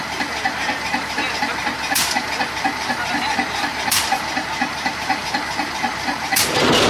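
Small 700 mm gauge diesel mine locomotive idling with a steady, even beat, with three sharp clicks spaced a couple of seconds apart. Near the end, a louder, noisier rumble takes over.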